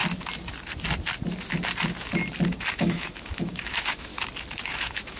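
Plastic 6x6x6 Rubik's cube being turned layer after layer, an irregular run of light clicks and clacks, several a second, as a move sequence is worked through.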